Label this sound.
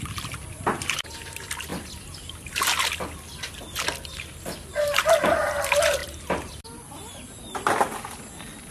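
rooster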